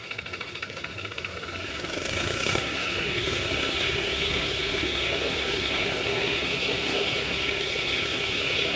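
Mahindra diesel tractor engine idling, then speeding up about two and a half seconds in and holding at a higher steady speed while its hydraulics raise the sand-loaded tipping trolley.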